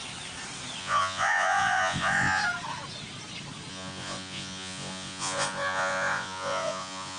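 A rooster crowing once, the loudest sound here, about half a second in and lasting about a second and a half. A second, fainter call follows near the end.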